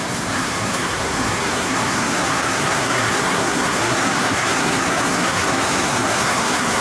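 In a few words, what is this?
waterfall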